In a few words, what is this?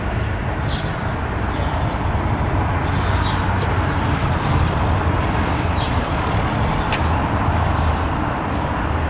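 church bell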